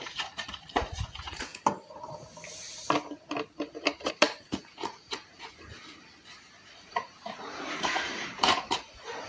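Irregular light clicks and knocks of a plastic bottle and parts of a brush cutter's two-stroke engine being handled, with a short hiss about two seconds in.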